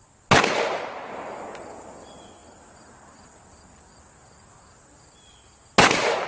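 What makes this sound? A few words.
pistol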